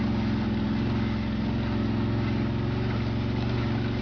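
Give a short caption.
Quad (ATV) engine running steadily while the quad is ridden over a rough dirt trail.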